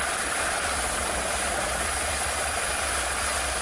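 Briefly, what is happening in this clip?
Steady helicopter engine and rotor noise, heard from aboard the helicopter.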